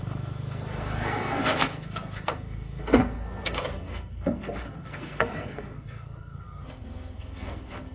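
Corrugated roofing sheets being handled on a stack, giving several sharp knocks and scrapes over a steady low engine hum.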